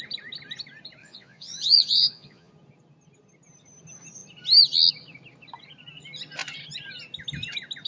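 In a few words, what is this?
bird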